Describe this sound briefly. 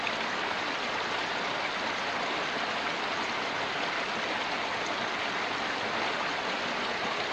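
Small creek running over rocks in a small cascade: a steady, even rush of water.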